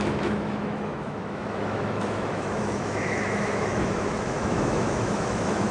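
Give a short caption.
R42 subway train starting to pull out of the station, its running noise building as it picks up speed.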